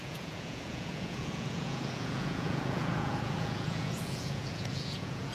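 Low rumble of road traffic that swells a couple of seconds in and stays up, with a few faint, short high chirps near the end.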